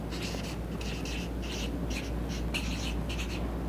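Felt-tip marker writing on flip-chart paper: a quick run of short, faint strokes as a word is written out.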